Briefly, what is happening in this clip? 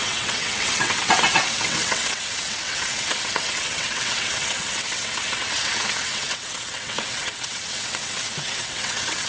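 Fresh spinach leaves sizzling in hot oil and garlic in a wok, stirred with a spatula that clicks and scrapes against the pan.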